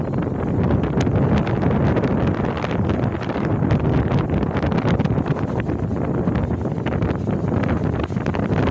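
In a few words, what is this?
wind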